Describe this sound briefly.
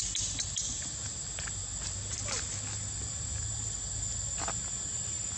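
Steady high-pitched insect drone from the surrounding forest.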